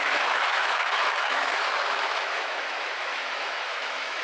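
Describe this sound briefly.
Model trains running on the layout's track.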